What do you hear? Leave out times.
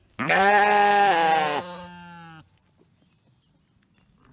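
Sheep bleating over and over.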